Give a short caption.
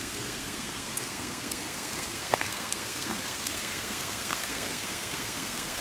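Steady hiss of falling water.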